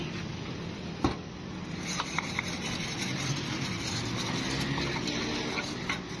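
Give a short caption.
Hand wire brush scrubbing the finned metal casing of an old electric water-pump motor: a steady rasping full of small scrapes and clicks. A low engine hum runs underneath.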